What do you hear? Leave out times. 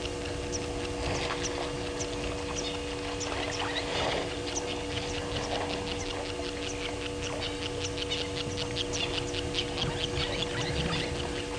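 Wild birds calling at a bushveld waterhole.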